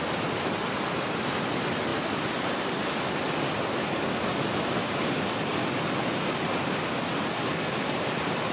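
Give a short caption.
Small sea waves washing in and fizzing over rocks at the shoreline, a steady rush of water.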